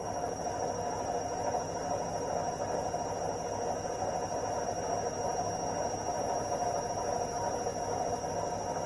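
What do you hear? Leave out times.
Front-loading washing machine running steadily in its spin cycle, an even hum with no change in speed.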